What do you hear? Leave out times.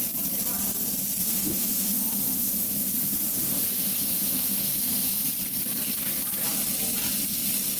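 Pork belly strips sizzling on a tabletop Korean barbecue grill pan, a steady frying hiss over a low, even hum.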